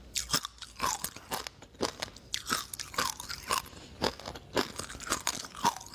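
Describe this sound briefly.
Close-miked crunching and chewing of a clump of black sesame seeds: a dense, unbroken run of small crackling bites.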